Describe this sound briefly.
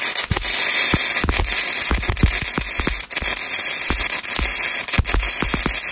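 Wire-feed arc welder laying a bead on a steel truck bumper.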